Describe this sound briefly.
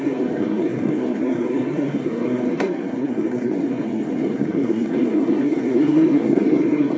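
Driving simulator's car-engine sound, a steady hum, played back over a video call's audio.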